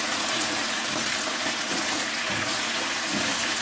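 Chicken pieces with crushed ginger and garlic frying in hot oil in a non-stick pan on a turned-up gas flame: a steady sizzle, with a silicone spatula stirring the pieces.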